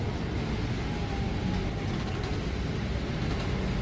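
Steady rumble of a city bus under way, heard from inside the cabin: engine and drivetrain running, with tyres on a wet road.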